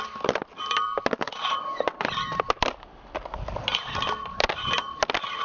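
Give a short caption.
Skateboards on a concrete skatepark: sharp clacks of tails popping and boards landing, with wheels rolling on concrete between them.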